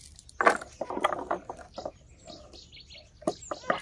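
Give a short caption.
Small birds chirping, over the rustle and clicking of a cast net's mesh and weights being handled.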